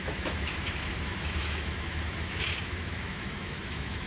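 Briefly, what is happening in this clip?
Flatbed tow truck's engine idling steadily, a low even rumble.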